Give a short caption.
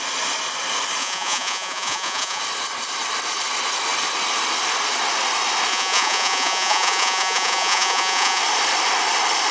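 Model turbine engines of a radio-controlled MiG-29 scale jet running on the ground: a steady high-pitched turbine whine over a rush of exhaust.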